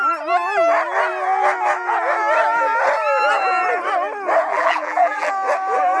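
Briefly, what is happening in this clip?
Several harnessed husky sled dogs howling and yipping together, a chorus of overlapping wavering calls.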